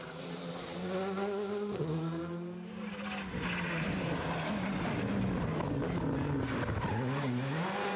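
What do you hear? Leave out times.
Rally cars driving past at speed one after another, their engines revving hard and dropping back with each gear change. There are brief quieter gaps between cars.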